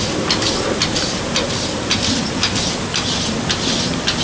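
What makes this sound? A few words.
clicks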